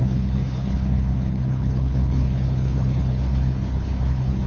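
Engine of a motorized passenger boat running steadily at cruising speed, a low, even drone heard from on board.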